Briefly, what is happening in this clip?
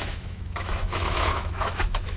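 Packaging crinkling and rustling in irregular bursts with short pauses as a shipped egg carton is unwrapped and its clear plastic tray opened.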